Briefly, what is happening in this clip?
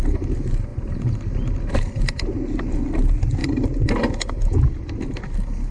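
Continuous low rumble of wind and road noise from a moving bicycle, with scattered short rattles and clicks.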